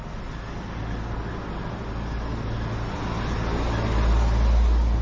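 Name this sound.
traffic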